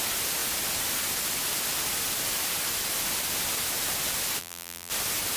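Steady static hiss, like an untuned analogue TV, heaviest in the high end and even in level throughout.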